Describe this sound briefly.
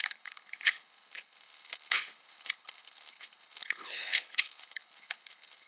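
Plastic building bricks clicking as small pieces are pressed onto a brick model by hand: irregular sharp clicks, sometimes several close together.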